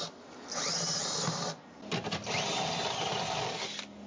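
DeWalt cordless drill boring a hole into the car's body metal, running in bursts with short stops about half a second and two seconds in.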